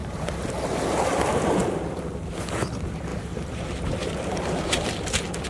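Wind buffeting the microphone: a steady low rumble that swells about a second in, with a few short handling clicks near the end.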